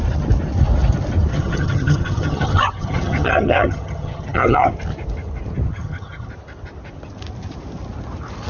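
A dog barking: four short, sharp barks between about three and five seconds in, over a low rumble that fades after about six seconds.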